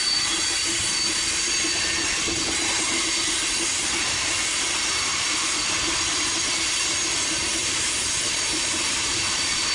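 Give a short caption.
Freight train cars rolling past with their steel wheels squealing.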